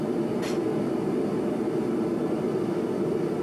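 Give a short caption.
Loud, steady roar of running forge-shop equipment, with no hammer blows.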